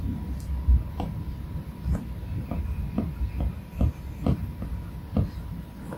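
Apple Pencil tip tapping and stroking on an iPad Pro's glass screen: a string of short light taps, one or two a second, over a low rumble of hand movement.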